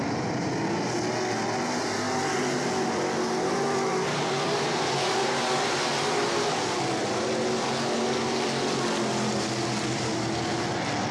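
A pack of dirt-track race car engines running hard around the oval, a dense, loud and steady drone of many engine pitches. It gets a little louder and rougher about a second in and again about four seconds in as cars come past close by.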